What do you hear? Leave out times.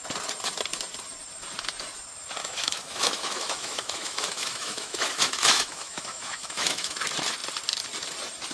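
Large green leaves rustling and crinkling as a leaf-wrapped bundle of soil is handled and emptied onto the ground, with irregular crackles and soil spilling out.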